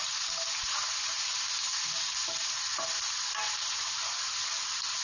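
Chopped garlic and cumin seeds sizzling in hot oil in a nonstick kadai, stirred with a wooden spatula, with a few sharp clicks through the steady sizzle; the loudest comes a little past halfway.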